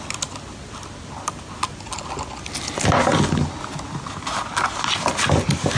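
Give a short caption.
Cardstock being handled: paper rustling and small clicks as a glue stick is rubbed on card and the glued layers are pressed together and folded.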